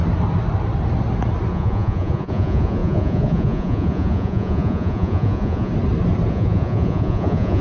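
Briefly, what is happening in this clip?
Steady road noise of a car at freeway speed, heard inside the cabin.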